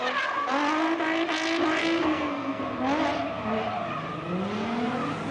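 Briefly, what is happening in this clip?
Several drift cars running together in tandem, their engines revving up and down hard over and over while the tyres squeal through the slides.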